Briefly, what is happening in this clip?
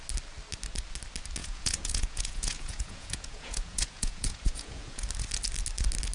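Close-miked ASMR trigger sounds: a fast, irregular run of crisp clicks and scratches right at the microphone.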